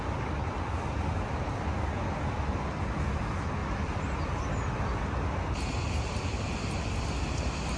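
Steady outdoor background noise, a low rumble with a hiss over it, with no single event standing out; its tone changes abruptly about five and a half seconds in.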